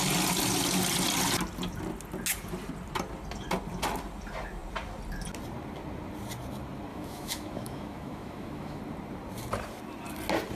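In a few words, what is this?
knife chopping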